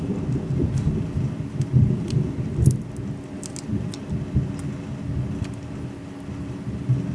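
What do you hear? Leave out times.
Boiled crayfish shells being cracked and pulled apart by hand, giving scattered sharp little cracks and clicks over an irregular low rumble.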